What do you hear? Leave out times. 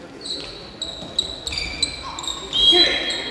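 Handball bouncing on the sports-hall floor and shoes squeaking as players move on the court.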